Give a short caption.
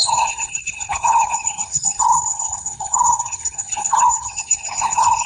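Birdsong.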